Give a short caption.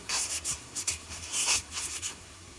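Marker pen writing letters on a large paper easel pad.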